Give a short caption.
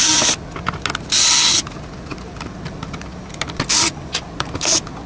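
Hands working on a laptop's underside to remove its 2.5-inch drive: scattered small clicks and taps of plastic parts.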